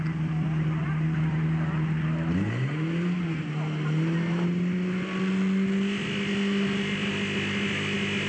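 Portable fire pump's engine running steadily, then revved up about two and a half seconds in and held at the higher speed, with a high whine joining it about five and a half seconds in.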